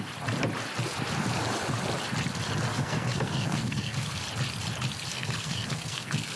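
Hand bilge pump emptying a sea kayak's cockpit, water gushing from its outlet and splashing onto the sand. The cockpit is holding a lot of water.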